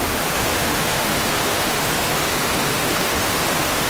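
Loud, steady static hiss like white noise, spread evenly from low to high pitch and drowning out everything else: an audio glitch in the livestream feed.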